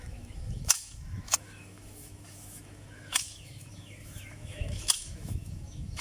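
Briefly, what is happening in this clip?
Long-handled loppers cutting hard olive branches: about nine sharp snaps as the blades close through the wood.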